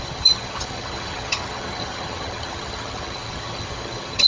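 Peak Atlas ESR70 capacitance and ESR meter giving a loud, high-pitched beep near the end, signalling that its capacitor measurement has finished. Before that there are a few faint clicks as the test clips are handled.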